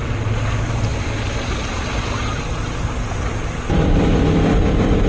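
Steady low rumble of wind and water around an open fishing boat, cut off abruptly about three and a half seconds in by a louder, steady motor hum.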